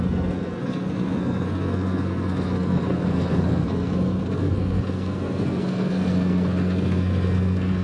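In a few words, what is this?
tractor engine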